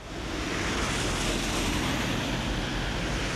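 Steady rushing of wind on an outdoor microphone with a low rumble beneath, fading in over the first half second.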